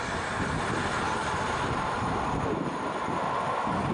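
Pendolino high-speed electric train running past on the line, a steady loud rushing of wheels on rail that drops off sharply near the end.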